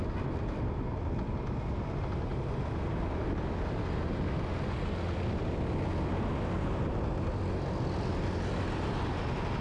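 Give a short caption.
Steady vehicle noise: a continuous deep engine-and-road rumble, with no sudden events.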